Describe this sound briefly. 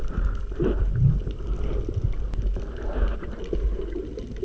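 Underwater noise picked up through an action camera's waterproof housing: water rushing and rumbling past it as the spearfisher dives, dying away as he settles on the bottom, with faint scattered clicks.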